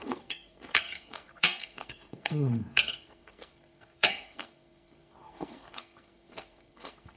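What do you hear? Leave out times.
Knife and fork scraping and clinking on a plate as roast chicken is cut, with mouth-eating sounds of chewing in between.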